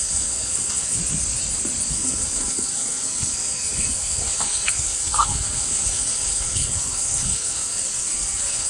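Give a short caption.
Steady high-pitched insect trilling.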